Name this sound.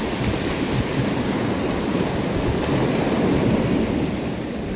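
sea waves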